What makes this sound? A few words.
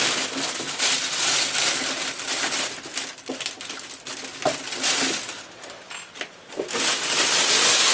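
plastic bag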